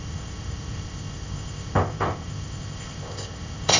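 Metal spoon knocking against a metal cooking pan as stirring of the noodles begins, a sharp clank with a brief ring near the end, after two lighter knocks a little past halfway. A steady low hum runs underneath.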